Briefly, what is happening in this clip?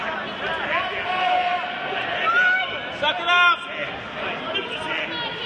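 Coaches and spectators shouting and talking over one another in a gymnasium, with occasional thuds of wrestlers on the mat.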